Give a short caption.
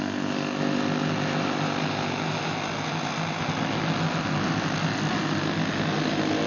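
A pack of flathead racing karts' small single-cylinder engines running hard, their drone swelling and bending in pitch several times as the karts pass close by.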